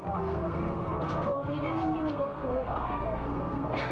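Inside a Neoplan AN440 diesel city bus under way: a steady low engine drone and road rumble, with indistinct passenger voices over it.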